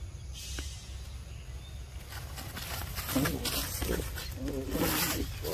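Macaques giving a run of harsh, raspy calls, starting a little before halfway through and coming in several loud bursts.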